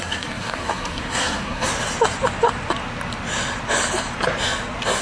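Short bursts of stifled, breathy laughter, several times, over the steady low hum of an idling city bus.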